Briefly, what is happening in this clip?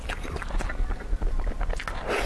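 Close-miked eating of soft mousse cake from a spoon: many small wet mouth clicks and smacks while chewing.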